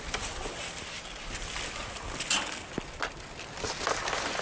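Rummaging in a dumpster, handling a large box: low rustling with three sharp knocks or crinkles, about two and a half, three and four seconds in, the last the loudest.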